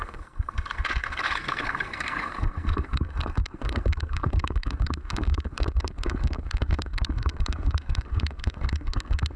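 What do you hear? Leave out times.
Fire-sport attack run heard from a camera on the running nozzle man.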